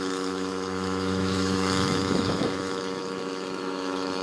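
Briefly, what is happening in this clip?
REMO-H unmanned crop-spraying helicopter running.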